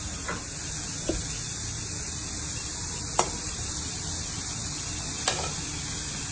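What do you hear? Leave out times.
Chopped vegetables sizzling in hot oil in a pan, a steady hiss. A wooden spatula gives occasional sharp clicks and scrapes against the pan as it stirs.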